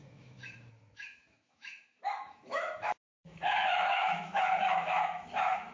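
A debarked Pomeranian barking, its vocal cords cut: about five faint, hoarse yaps. After a short break, a German Shepherd cries in louder, repeated whining calls about twice a second.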